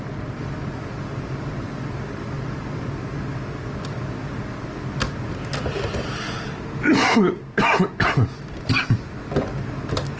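A man coughs and clears his throat in a quick series of short, loud bursts about two-thirds of the way through, over a steady low hum.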